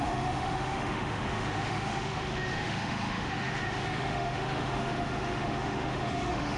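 Steady road and engine noise of a moving car, an even rumble with no breaks.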